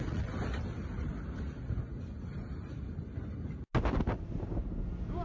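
Wind buffeting the microphone over a steady low rumble. After a sudden cut about three and a half seconds in, a motorboat running at speed, with wind on the microphone and water rushing in its wake, and a voice crying out a little before the end.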